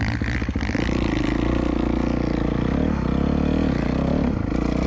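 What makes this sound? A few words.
dirt bike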